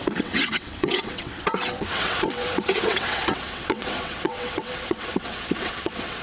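A spatula scrapes and knocks against a large metal pan, about a dozen irregular strokes that each ring briefly, stopping near the end. Under it, ground green-chilli masala paste sizzles as it fries in oil.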